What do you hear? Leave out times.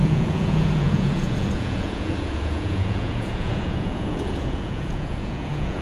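New York City subway train pulling into the station and slowing to a stop, its rumble of motors and wheels fading gradually.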